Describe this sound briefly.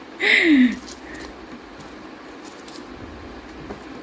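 Soft scrapes and taps as a kitten bats at a plastic strip toy among the sisal posts and carpet of a cat tree.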